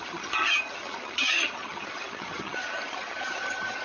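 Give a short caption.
Pork belly frying in hot oil in a large wok, with a steady sizzle.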